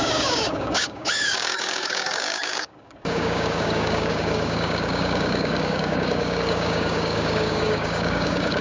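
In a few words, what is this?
tractor engine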